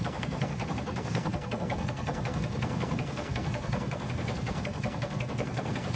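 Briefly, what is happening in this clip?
A boat's engine running steadily with a rapid, even mechanical beat.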